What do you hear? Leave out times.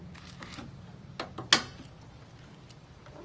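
Bonnet of a 2017 Ford Fiesta being opened and propped: a handful of sharp metallic clicks and clunks from the latch and the prop rod.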